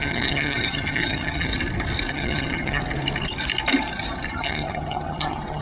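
Mountain bike rolling over pavement: a steady rush of tyre and riding noise, with a few sharp clicks about four seconds in.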